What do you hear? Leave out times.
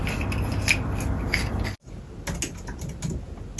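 A steady low hum with scattered light clicks and taps.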